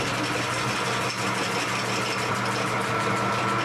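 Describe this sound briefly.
Wood lathe running at its slowest speed, about 317 RPM, through a belt-driven countershaft, while a turning gouge cuts a rough 13-inch log blank. A steady motor and belt hum runs under a rapid, continuous ticking of the tool meeting the uneven wood.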